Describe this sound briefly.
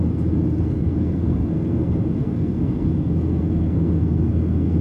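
Cabin noise of a Boeing 737-800 in flight, heard from a seat over the right wing: its CFM56-7B engines and the airflow make a steady, loud low rumble with a faint steady whine above it.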